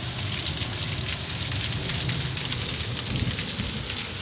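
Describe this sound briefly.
A hailstorm with rain: a steady, dense hiss of falling precipitation, crowded with many small ticks of hailstones striking hard surfaces.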